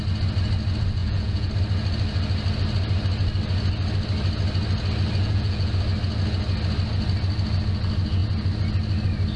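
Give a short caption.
Steady low engine drone and road noise of a vehicle being driven along a road.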